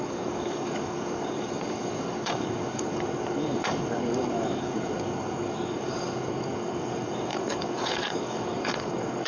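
Steady high-pitched chorus of insects, with a handful of sharp clicks and knocks as the mud-caked CVA Optima muzzleloader pulled from the creek is handled. The loudest clicks come about two and a half and three and a half seconds in, and a cluster comes near the end.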